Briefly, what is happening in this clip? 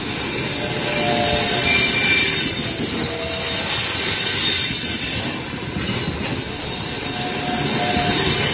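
Passenger coaches rolling past at close range: the steady rumble of wheels on rails, with a high hiss over it.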